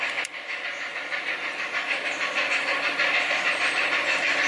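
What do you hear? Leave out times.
Puffing Billy narrow-gauge steam locomotive working along the line, its rapid exhaust beats and hiss growing steadily louder as it approaches.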